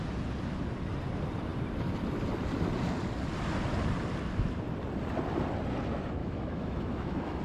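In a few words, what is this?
waves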